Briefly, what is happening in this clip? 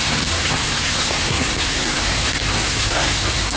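Steady rain falling into a puddle, an even hiss with many single drops splashing distinctly on the water.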